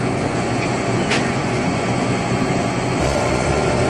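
Steady mechanical hum and hiss of room background, with one sharp click about a second in. The low hum grows a little stronger after about three seconds.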